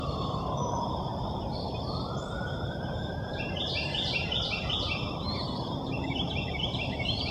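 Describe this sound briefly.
Backyard outdoor ambience: a steady low background rumble.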